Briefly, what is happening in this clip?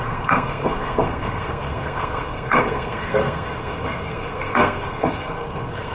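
A metal spoon stirs and scrapes through onion, ginger-garlic paste and tomato pieces frying in an aluminium pressure cooker, with a low steady sizzle underneath.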